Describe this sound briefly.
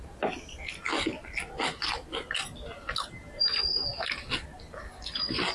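A person chewing food close to the microphone, with many short wet mouth clicks and smacks.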